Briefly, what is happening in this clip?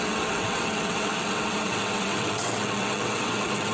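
Wood lathe running steadily with no tool cutting, a low motor hum.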